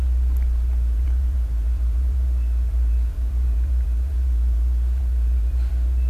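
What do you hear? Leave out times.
Steady low electrical hum in the recording.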